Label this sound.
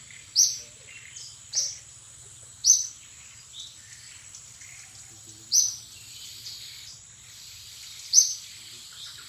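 bird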